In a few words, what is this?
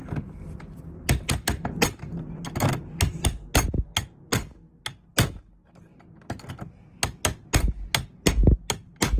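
crowbar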